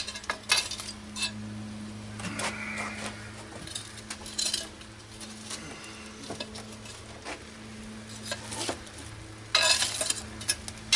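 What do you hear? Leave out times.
Pans and a long-handled metal tool being scraped and clinked across the floor of a wood-fired oven in irregular bursts, as the pans are shifted by hand, over a steady low hum.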